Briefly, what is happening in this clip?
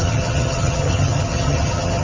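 A steady low rumble with a high hiss.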